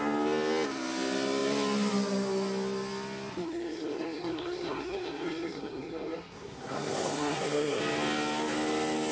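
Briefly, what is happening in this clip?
Race-prepared Ford Escort RS 2000 Mk2 hillclimb car's engine at full throttle, revving hard and shifting up through the gears with quick steps in pitch between rising sweeps. The sound cuts abruptly several times from one pass to the next.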